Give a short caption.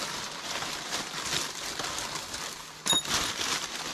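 Thin plastic shopping bag rustling and crinkling in irregular bursts as gloved hands rummage through it and pull items out.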